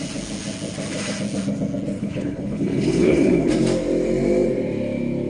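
A motor vehicle engine running close by, growing louder with its pitch bending about three seconds in, then settling back to a steadier run.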